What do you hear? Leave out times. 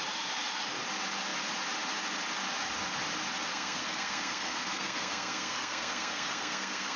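Sawmill machinery running: the band-saw headrig, log carriage and roller conveyors make a steady, loud noise, with a few faint clanks and clicks.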